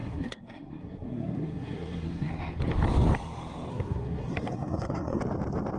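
A boat's outboard motor running steadily, with wind buffeting the microphone and a brief louder burst about two and a half seconds in.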